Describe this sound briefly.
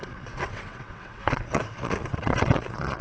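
Off-road buggy driving over a rough dirt track: its engine runs steadily under frequent knocks and rattles as the body jolts over bumps.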